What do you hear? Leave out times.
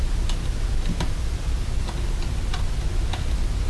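Hand screwdriver driving the last small screws into an airsoft gearbox shell: scattered light clicks and ticks of the metal tool, screws and parts being handled, over a low steady hum.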